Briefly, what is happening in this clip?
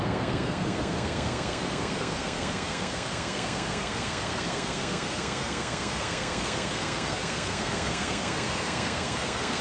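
Rushing water of a rocky jungle stream and waterfall, a steady loud wash of noise.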